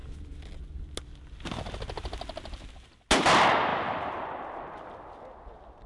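A single shotgun blast about three seconds in, its report echoing and dying away over the next few seconds.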